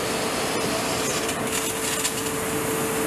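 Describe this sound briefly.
CNC laser cutting head cutting holes and slots in a steel plate: a loud, steady hissing noise with a constant hum note underneath.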